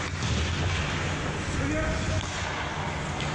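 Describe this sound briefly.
Ice hockey game sounds in an indoor rink: skates on the ice and occasional knocks of sticks and puck, with brief distant shouts from players over a steady low hum.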